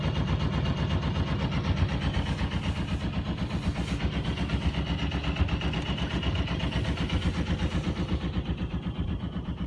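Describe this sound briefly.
A sailboat's inboard auxiliary engine running steadily, with a rapid, even pulse.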